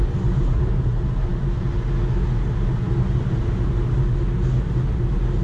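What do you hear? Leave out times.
Steady road and wind noise inside a Tesla Model 3's cabin at highway speed: a low tyre rumble with a rush of wind over it and no engine note from the electric drive.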